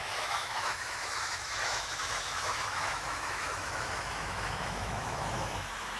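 Garden hose spraying water onto vegetable beds: a steady hiss of water, with a low rumble underneath that grows louder about three and a half to four and a half seconds in.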